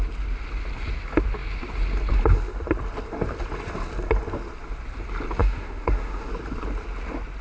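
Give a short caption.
Water rushing and splashing along a Hobie Cat's hull as the catamaran sails upwind through chop, with wind rumbling on the microphone and scattered sharp splashes of spray.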